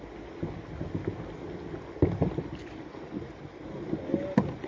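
Kayak paddling on a river: water swishing, with scattered knocks of the paddle against the hull. The sharpest knock comes near the end.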